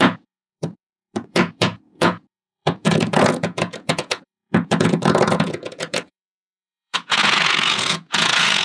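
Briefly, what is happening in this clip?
Small magnet balls clicking and snapping together as slabs of them are joined, folded up and stacked.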